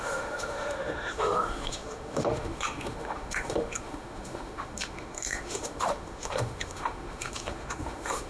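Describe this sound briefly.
People eating rice and curry by hand from stainless-steel plates: fingers mixing and scraping rice against the metal, with scattered sharp clicks and taps, and chewing.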